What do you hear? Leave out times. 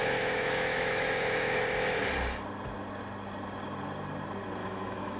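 Electric sewing machine running steadily, stitching free-motion embroidery on fabric held in a hoop.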